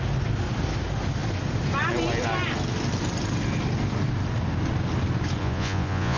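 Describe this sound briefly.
Steady low rumble of street traffic, with occasional knocks of a cleaver on a wooden chopping block and brief voices in the background.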